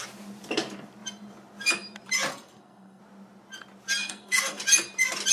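Metallic clicks and clacks of a homemade go-kart's throttle linkage being worked by hand, the return spring snapping the cable and pedal parts back. There are a few single clacks in the first half, then a quicker run of about six near the end.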